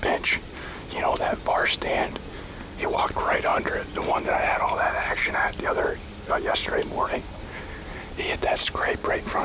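A man whispering close to the microphone, in short broken phrases.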